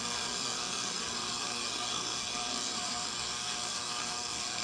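LiftMaster garage door opener's electric motor and drive running steadily, unloaded on a bench through an open cycle: a loud, even mechanical whir with a steady tone in it.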